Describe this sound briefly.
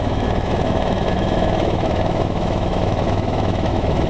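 Helicopter in flight: a steady, heavy rotor and engine drone with a thin, steady whine above it.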